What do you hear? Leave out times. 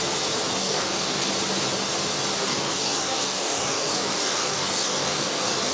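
Small roller flour mill running steadily, grain passing through it, a dense even whir with a low steady hum underneath.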